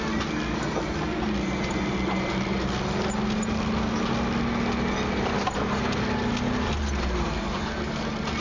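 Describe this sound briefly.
A 1988 Toyota 4Runner's engine drones steadily at low speed on a rocky dirt trail, heard from inside the cab, with its pitch drifting slightly. Tyres crunch over gravel under it, with small knocks and rattles.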